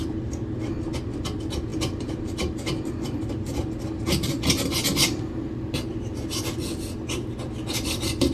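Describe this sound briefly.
Razor-blade scraper scratching at a glue-filled hole in drywall, trimming the glue flush: a run of short rasping strokes, busier and louder in two spells in the latter half.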